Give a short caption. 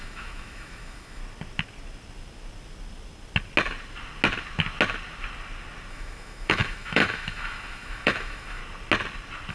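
Aerial fireworks going off.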